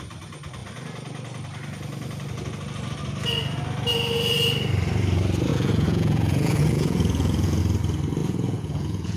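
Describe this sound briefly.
Motor vehicles passing on a nearby road.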